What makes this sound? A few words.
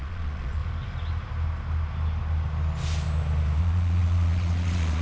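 truck engine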